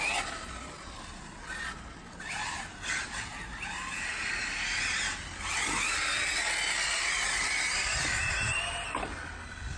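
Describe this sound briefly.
Arrma Typhon RC rally car driven hard.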